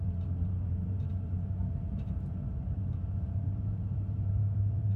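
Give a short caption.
Jet airliner cabin noise while taxiing: a steady low rumble of the engines and airframe with a constant hum.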